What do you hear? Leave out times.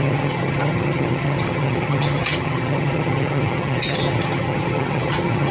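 Small metal clicks and clinks as a ceiling fan blade's metal bracket and screws are worked loose from the fan's motor housing.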